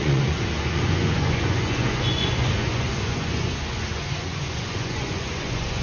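Steady low background noise with a hiss over it, running on without a break.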